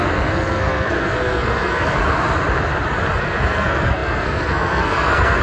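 Dense multi-lane expressway traffic passing beneath an overpass: a steady rush of tyre and engine noise from cars and transport trucks.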